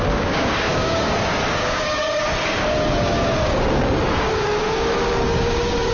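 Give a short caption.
Bantam 210 racing quadcopter's brushless motors and propellers heard from its onboard camera.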